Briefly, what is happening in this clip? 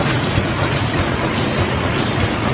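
Eraser packaging machine running steadily: a continuous dense mechanical clatter of fast, closely spaced ticks.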